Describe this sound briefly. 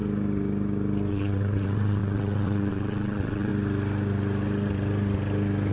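Walk-behind gas push lawn mower running at a steady engine speed while cutting grass.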